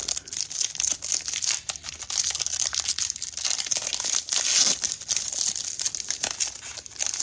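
Foil wrapper of a Pokémon trading-card booster pack crinkling and tearing as it is pulled open by hand, many quick irregular crackles; the pack is hard to open.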